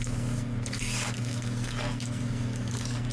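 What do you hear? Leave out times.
Trading cards and foil card packs being handled: a few brief soft rustles.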